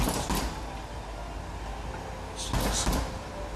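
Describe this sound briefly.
Boxing gloves punching a heavy bag.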